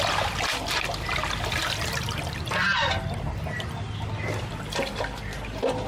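Water spinach being washed by hand in a large metal basin of water: swishing and splashing, with water trickling off the bunch as it is lifted out. A couple of sharp knocks cut through, one about half a second in and one near the end.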